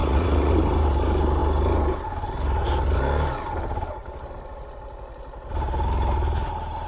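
Honda XR190 motorcycle's single-cylinder engine running under load on a rough off-road trail, pulling in surges. It eases off for a moment about four seconds in, then picks up again.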